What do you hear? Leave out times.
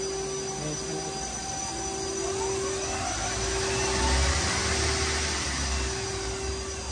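Nakamura-Tome WT100MMY CNC turning center running with a steady hum.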